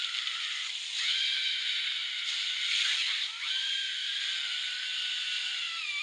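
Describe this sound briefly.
Horror film soundtrack heard through a TV speaker: high, wavering tones that glide up and down, with a few brief dips.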